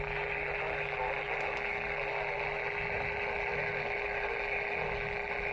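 AM radio reception noise: a steady hiss and static with a constant whine and a low hum underneath.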